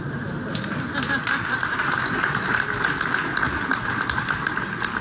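A small crowd applauding: scattered hand claps over a low hum of murmur, with the clapping filling in from about one and a half seconds in.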